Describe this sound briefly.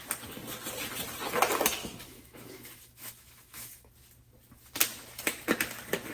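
Nitrile gloves being pulled on and worked onto the hands: faint rubbery rustling and scattered clicks.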